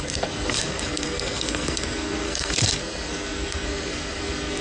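A few sharp clicks and knocks of things being handled, the loudest two close together about two and a half seconds in, over a steady low hum.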